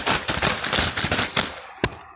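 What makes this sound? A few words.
basket filler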